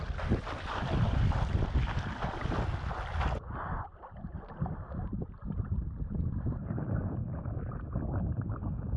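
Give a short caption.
Sea water splashing and sloshing around an action camera held at the surface by a swimmer, with wind noise on its microphone.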